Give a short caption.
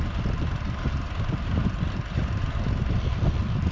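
Wind buffeting the microphone during a bicycle ride, a steady low rumble, with a few faint clicks.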